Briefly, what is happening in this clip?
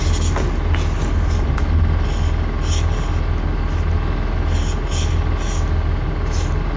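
Ohuhu alcohol marker rubbing on drawing paper in many short repeated strokes as an area is filled in, over a steady low hum.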